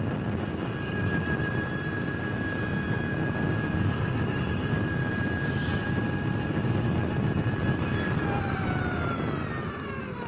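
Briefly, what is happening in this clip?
Energica electric motorcycle riding at speed: a steady high whine from the electric drivetrain over wind and road noise.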